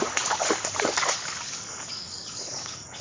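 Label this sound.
leaf rustling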